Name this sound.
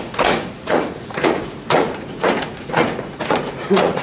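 footsteps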